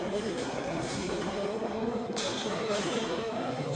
Dehrn, public hall, after funeral feast - after funeral feast, women collecting dishes
wed 06.08.2008, 16:35
after funeral feast in the public hall, women cleaning up, collecting dishes